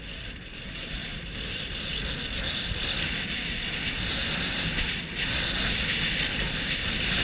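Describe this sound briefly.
Steady hiss of sliding fast over packed snow on a ski run, with wind rushing over the camera microphone.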